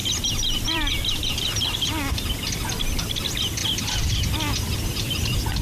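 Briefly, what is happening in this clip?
Small birds chirping.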